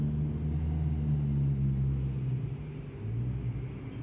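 A motor vehicle's engine running close by on the street, a loud low steady hum that fades away after about three seconds.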